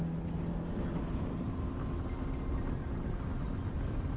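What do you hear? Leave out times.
Boat motor running steadily underway.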